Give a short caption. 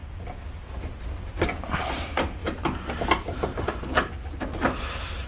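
Irregular clicks and taps of a metal trim tool and screwdriver prying at plastic push-pin clips on a pickup truck's plastic radiator cover.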